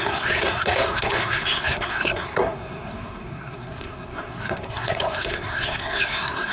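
Metal spoon stirring a thick yogurt and flour sauce in a porcelain bowl, with quick clicks and scrapes against the bowl. A sharp knock comes about two and a half seconds in, the stirring pauses for about two seconds, then it starts again.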